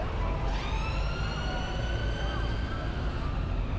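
Busy city road traffic with a steady low rumble; about a second in, a high-pitched whine sweeps sharply up, then holds and creeps slowly higher before fading near the end.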